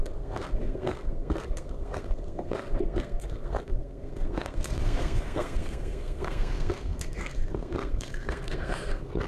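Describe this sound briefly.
Powdery ice coated in matcha powder being bitten and chewed close to the microphone: a dense run of short, crisp crunches.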